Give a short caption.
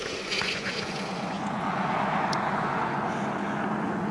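Highway traffic noise.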